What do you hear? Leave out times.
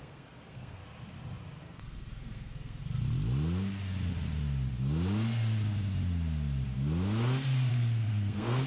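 Nissan NV350 Caravan's 2.0-litre QR20DE four-cylinder petrol engine, breathing through a GruppeM power cleaner intake and a Fujitsubo Authorize R aftermarket muffler, revved with the van standing still. A rev dies down to idle.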